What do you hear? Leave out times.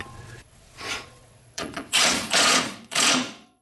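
Rapid clicking and rattling of a small hand tool on metal while the headlight level sensor is fastened to its bracket.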